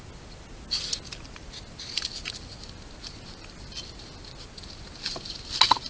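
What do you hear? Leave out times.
Badgers rummaging right at a trail camera, with faint rustling and scratching.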